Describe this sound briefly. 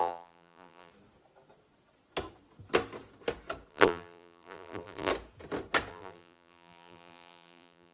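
Clicks and knocks of hands working at a Nespresso Lattissima coffee machine.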